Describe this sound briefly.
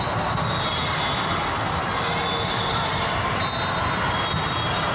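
Indoor volleyball match in a gym.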